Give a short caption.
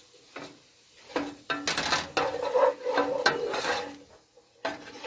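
Wooden spoon stirring and scraping onions and garlic sautéing in butter in a saucepan, with repeated knocks and scrapes against the pot.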